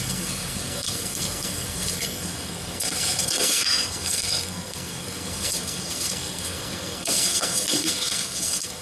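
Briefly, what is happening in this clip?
Tomato juice boiling hard in an open aluminium pressure cooker, with a steady bubbling sizzle.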